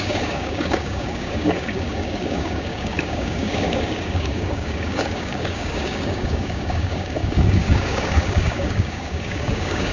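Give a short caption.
Shallow sea water lapping and trickling around a wooden wave-energy float model rocking in the shallows, with a few brief low rumbles.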